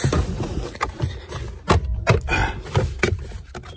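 Plastic dashboard trim in a car's footwell being handled and pulled out: scattered light knocks and rustles, with two sharp clicks about two seconds in, half a second apart.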